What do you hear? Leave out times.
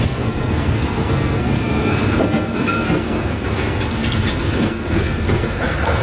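Vintage electric tramcar of the Trieste–Opicina tramway running, heard from inside the passenger car.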